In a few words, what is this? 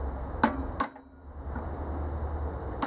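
hammer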